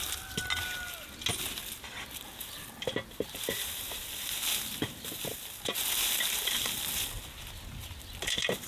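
Rustling of dry potato haulms and loose soil as potatoes are gathered by hand, with scattered short knocks as potatoes drop into a metal pail.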